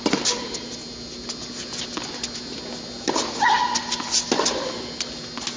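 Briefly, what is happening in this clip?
Tennis rally on an indoor hard court: repeated sharp racket-on-ball hits and footfalls, with short squeaks between them.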